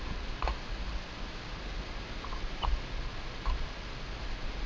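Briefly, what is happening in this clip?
Mountain bike rolling along a dirt singletrack: a steady low rumble with a handful of sharp, separate clicks and rattles from the bike.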